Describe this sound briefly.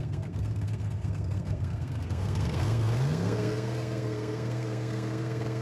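Drag car engines revving hard.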